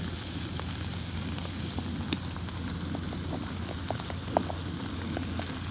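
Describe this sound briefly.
Diced chicken and onions sizzling in a frying pan over a wood fire.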